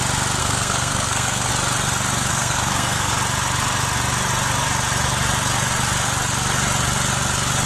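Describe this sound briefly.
Portable generator's air-cooled single-cylinder engine, converted to run on bottled gas, running steadily at constant speed.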